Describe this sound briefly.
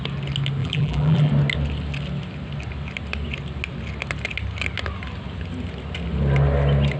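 Cats crunching dry kibble.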